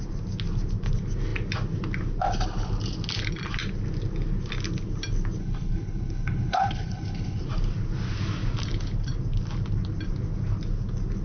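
Chopped nuts sprinkled by hand onto pastries on a ceramic plate: scattered light pattering and ticks, with two sharper clicks about two and a half and six and a half seconds in, over a low steady hum.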